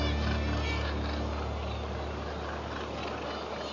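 Seabirds calling: a quick run of short, high, wavering cries in the first second or so, over a steady low drone that slowly fades.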